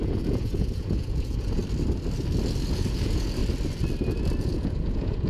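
Slinky Dog Dash steel roller coaster train running along its track, heard from the front seat: a steady low rumble of the wheels mixed with rushing wind.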